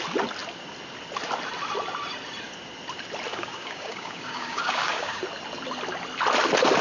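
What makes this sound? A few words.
fish splash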